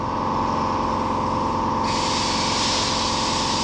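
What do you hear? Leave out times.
Steel-plate fabrication work.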